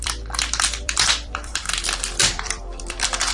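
Crinkling and crackling of a blind-packet wrapper being handled and torn open by hand, a quick irregular run of sharp crackles.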